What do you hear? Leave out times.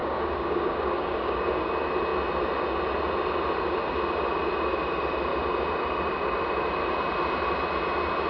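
Jet airliner engines running at taxi idle.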